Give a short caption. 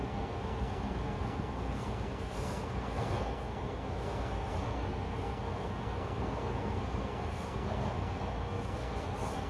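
Bombardier T1 subway train heard from inside the car while running between stations, with a steady loud rumble of wheels on rail. A whine from the traction motors rises slowly in pitch as the train picks up speed.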